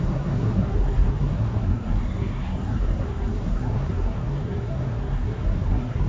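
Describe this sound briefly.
Car driving on a paved road, heard from inside the cabin: a steady low rumble of road and engine noise.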